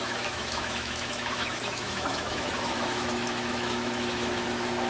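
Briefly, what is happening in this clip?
Giantex portable washing machine draining.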